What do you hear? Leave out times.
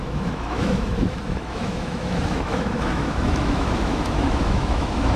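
Longboard wheels rolling over pavement with a steady rumble, and wind buffeting the microphone.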